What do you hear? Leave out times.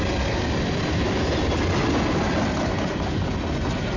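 CSX freight train passing close by, led by a GP39-2 diesel locomotive.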